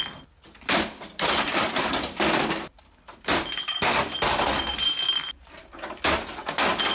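A small, heavy 1988 Panasonic CRT television dropped onto a motorcycle helmet on concrete, several times over: a series of heavy thuds with hard plastic clattering, the impacts coming a second or so apart with short quiet gaps between.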